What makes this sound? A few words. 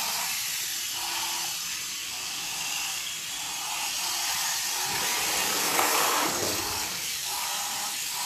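toy car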